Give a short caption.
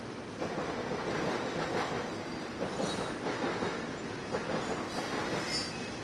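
Double-stack container train rolling past.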